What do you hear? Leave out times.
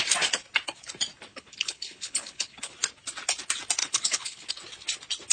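Two people eating close to the microphone: rapid, wet chewing and lip-smacking on flatbread and braised meat, with slurps from small glasses of sauce.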